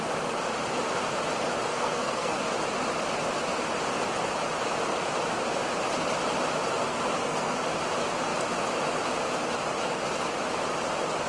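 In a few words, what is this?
rain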